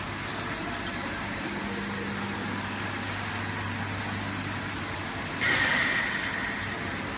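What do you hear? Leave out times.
Vertical ultrasonic vial washing machine running steadily, a constant mechanical din over a low hum.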